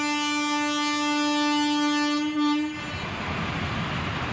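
Indian Railways electric locomotive sounding one long, steady horn blast that stops about two and a half seconds in, followed by the running noise of the passenger train rolling past.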